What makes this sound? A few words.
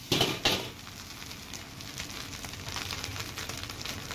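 wok and ladle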